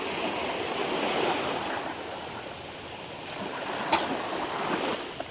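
Small sea waves washing in over the shallows, a steady rushing hiss that swells and eases. A single sharp click about four seconds in.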